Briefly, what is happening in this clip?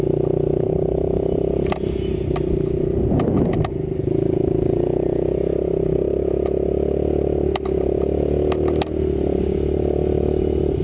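Small 65cc two-stroke dirt bike engine running hard at high, nearly steady revs, heard close up from the rider's helmet, with scattered knocks and clatter from the bike bouncing over the track.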